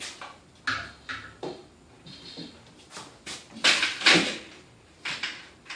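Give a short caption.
A road bicycle being lifted and hung by its wheel on a wall hook: scattered knocks and rattles.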